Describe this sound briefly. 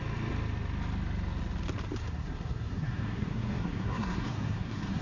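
ATV engine running steadily while riding over rough ground, its pitch shifting a little with the throttle, with a few sharp knocks along the way.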